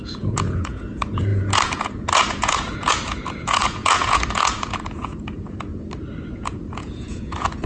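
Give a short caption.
Plastic Rubik's Cube layers being twisted by hand, clacking in quick runs of several turns with short pauses between. A single louder clack comes late on.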